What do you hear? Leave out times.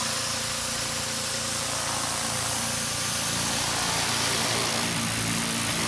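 Pressure washer running steadily: an even engine hum under the hiss of the high-pressure water jet blasting algae off white vinyl fence panels.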